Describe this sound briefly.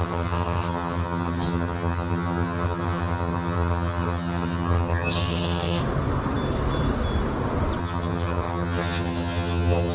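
Steady hiss of rain and flowing river water.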